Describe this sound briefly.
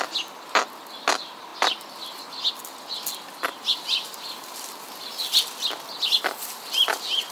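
Short, sharp bird calls like chips or clucks, repeated irregularly over a steady background hiss.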